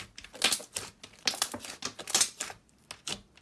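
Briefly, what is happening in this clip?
Slime squished by hands: dense crunchy crackling and crinkling as the dried, cracked crust of iceberg slime and other slime is pressed.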